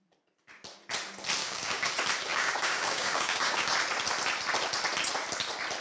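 Audience applauding: after a brief hush, a few scattered claps about a second in quickly swell into steady applause, which begins to tail off near the end.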